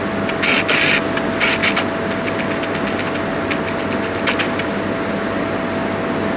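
Paintbrush scrubbing across paper on an easel: two short scratchy strokes about a second in, then a few light ticks, over a steady room hum with a faint constant tone.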